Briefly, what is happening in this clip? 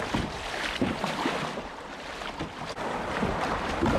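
River water rushing and splashing around a moving kayak running fast, choppy water, with irregular splashes throughout and wind on the microphone.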